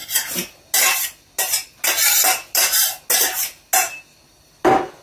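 Metal utensil scraping and tapping chopped onions out of a stainless steel mixing bowl into the soup pot, about eight quick strokes in a row, then two duller knocks near the end.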